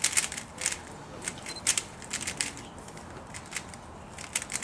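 A 3x3x3 Rubik's-type speedcube being turned fast during a timed speedsolve: rapid, irregular plastic clicks and clacks of the layers snapping round, often in quick clusters.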